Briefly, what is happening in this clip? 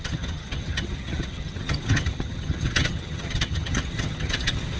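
Polaris Ranger UTV driving over a bumpy dirt track: a steady engine and drivetrain hum with frequent rattles and knocks from the body and loose parts as it jolts over the ruts.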